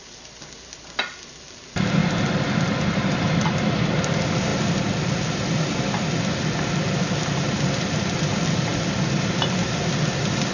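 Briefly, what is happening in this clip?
Onions frying in hot oil in a nonstick pan on high heat.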